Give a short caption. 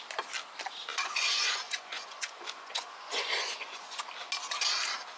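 Close-up eating sounds: chopsticks and a spoon clicking and scraping against a pan and dishes, many sharp taps throughout, mixed with chewing and a few short stretches of slurping.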